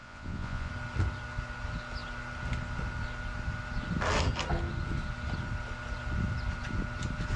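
Steady low outdoor rumble with a few faint steady hums, and one short sharp knock about halfway through.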